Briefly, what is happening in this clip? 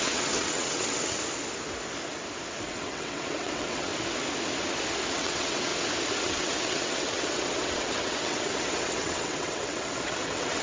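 Sea surf breaking and washing over a rocky, pebbly shore.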